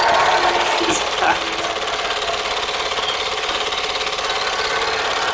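Super 8 film projector running: a steady, fast, even mechanical clatter.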